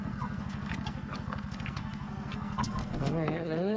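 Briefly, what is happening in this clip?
Chickens clucking and roosters crowing in a free-range flock.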